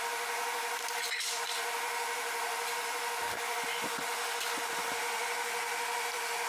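Sheet of paper rustling briefly as it is handled and laid down, about a second in, followed by a few light taps. A steady hum with a faint constant tone runs underneath.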